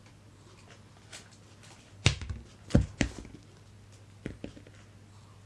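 A mandarin orange dropping off a cat's head and bumping against the wicker basket: a few sharp knocks and soft thumps, the loudest about two and two and a half seconds in, then lighter taps a little later.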